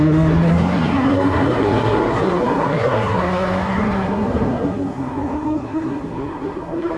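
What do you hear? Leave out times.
A car accelerating away through several gears: the engine pitch climbs, drops back at each shift and climbs again.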